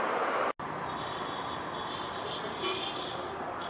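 Street background noise: a steady hum of traffic, with a faint thin high tone holding for about two seconds. The sound cuts out for an instant less than a second in.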